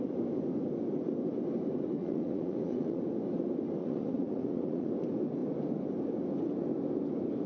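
Cabin noise of a Boeing 737-400 in flight: the steady, deep drone of its engines and the air rushing past the fuselage, heard from a window seat behind the wing.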